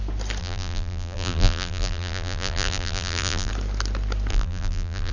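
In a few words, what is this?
paper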